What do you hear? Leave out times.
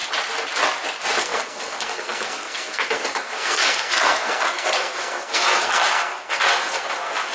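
Irregular scraping and rustling as a coiled rag is worked out of a drain opening in a concrete slab, cloth and grit rubbing on the concrete.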